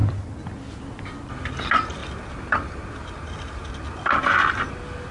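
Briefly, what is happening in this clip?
Hard charcoal sticks knocked together and set down one by one on a metal fire grate, giving sharp clinks and knocks.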